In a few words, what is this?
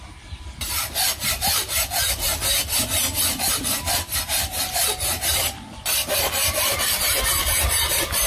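file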